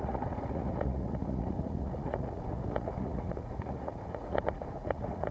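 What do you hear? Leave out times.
Wind buffeting the microphone while a mountain bike is ridden, with scattered sharp clicks and rattles from the bike over rough ground.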